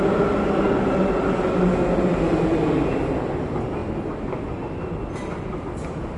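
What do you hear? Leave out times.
Metro train's motors whining.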